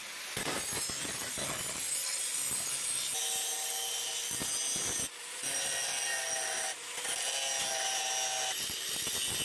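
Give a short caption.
Electric angle grinder with an abrasive disc grinding the steel of a cleaver blade and handle.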